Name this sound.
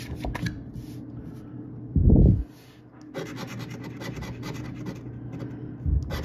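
scratch-off ticket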